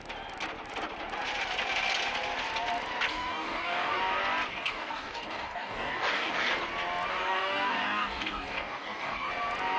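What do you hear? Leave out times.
A rally car's engine heard from inside the cabin as it races up a hillclimb course. Its pitch climbs again and again through the gears and drops back at each change, with several short loud bursts along the way.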